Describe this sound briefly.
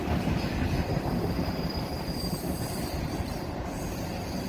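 Double-stack intermodal freight cars rolling past below with a steady rumble of wheels on rail.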